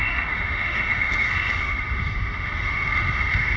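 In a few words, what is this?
reverse beeper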